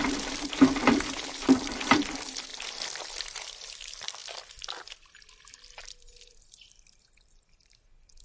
| - Description - |
Using an old manual water pump